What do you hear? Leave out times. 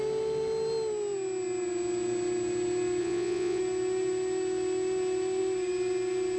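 Quadcopter electric motors and propellers whirring steadily, heard from the onboard camera.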